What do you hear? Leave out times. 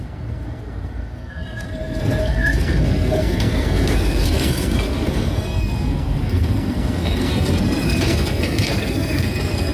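71-623 (KTM-23) trams running past on street rails, a loud low rumble of wheels on track.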